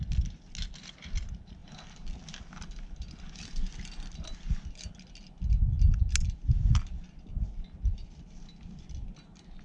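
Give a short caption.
Climbing gear being handled: metal carabiners clicking and jangling.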